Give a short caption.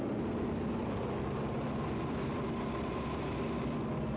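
Propeller aircraft engines droning steadily, heard from inside the cabin of a jump plane.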